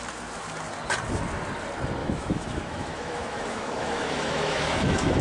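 Outdoor street ambience with wind rumbling on the microphone, a single sharp click about a second in, and the noise swelling louder toward the end.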